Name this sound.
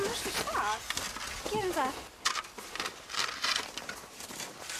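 snow shovel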